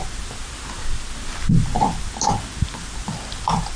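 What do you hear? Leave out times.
Alaskan Malamute chewing a big turkey bone: irregular crunches and clicks of teeth on bone.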